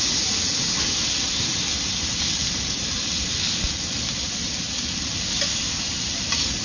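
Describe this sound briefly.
Red-marinated meat and pork belly sizzling on a hot tabletop Korean barbecue grill plate: a steady high hiss of frying.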